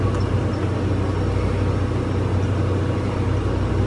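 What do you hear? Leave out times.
Steady low hum with a faint rumble underneath, unchanging throughout.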